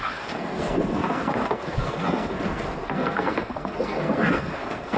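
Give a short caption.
Kayak paddle strokes and river current splashing and rushing around a whitewater kayak's hull, with wind rumbling on the microphone.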